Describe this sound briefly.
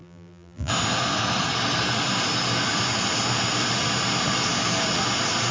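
Radio receiver static from an RTL-SDR tuned near the Drake TR4's 9 MHz IF with no signal present.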